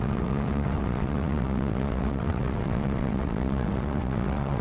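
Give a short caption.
Aerolite 103 ultralight's engine and pusher propeller running steadily, with wind rushing past, during a low approach and landing.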